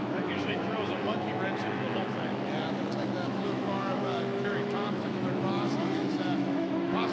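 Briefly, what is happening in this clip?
Engines of several racing UTVs on a dirt track, revving up and down in pitch as they accelerate and back off.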